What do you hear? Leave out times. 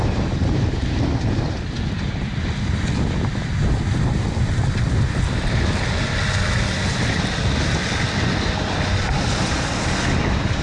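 Case Maxxum tractor engine running under load while pulling a Super Tatú eccentric disc harrow, the steel discs cutting and throwing stubble soil. Strong wind noise on the microphone runs over it.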